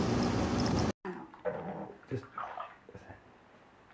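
A few faint, short animal cries in quick succession, after a steady background hiss cuts off suddenly about a second in.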